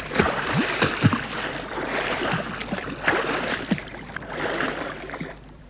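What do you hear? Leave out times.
Heavy splashing and churning sea water in irregular surges, with a few sharp knocks, as a great white shark thrashes at the surface beside a shark cage.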